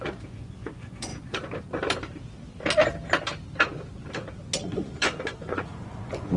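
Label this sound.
trailing arm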